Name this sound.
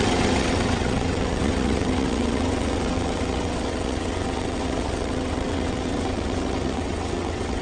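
truck engine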